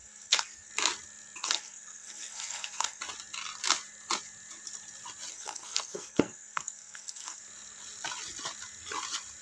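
Utility cutter slicing through bubble wrap and packing tape, the plastic crinkling and rustling under the hands, with irregular sharp crackles.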